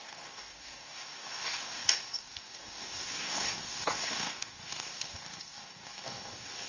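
Domestic cat purring close up, with a few sharp clicks about one and a half and three and a half seconds in.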